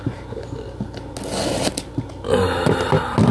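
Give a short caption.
Cardboard shipping box being handled and turned over by hand: scattered knocks and taps, with a few short scraping rubs of hands on cardboard.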